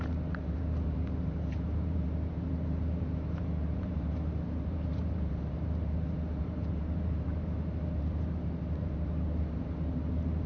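Steady low mechanical hum with several constant tones, like engines or machinery running, with a few faint clicks scattered through it.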